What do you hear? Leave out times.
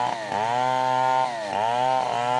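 Two-stroke chainsaw running steadily at low speed.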